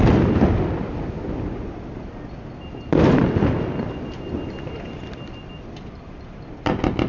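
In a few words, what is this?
fireworks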